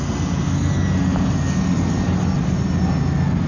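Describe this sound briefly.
Electric motor and propeller of a Parkzone Corsair RC plane flying overhead: a thin whine that falls slowly in pitch as it passes, over a steady low rumble.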